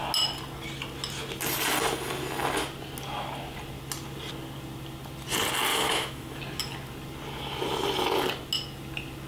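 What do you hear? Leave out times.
Close-up eating sounds of noodles and fish-cake soup.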